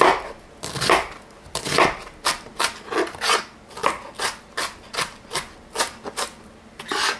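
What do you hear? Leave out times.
Kitchen knife chopping onion on a plastic cutting board.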